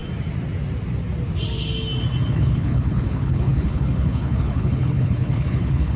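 Steady low outdoor rumble, with a brief high tone about one and a half seconds in.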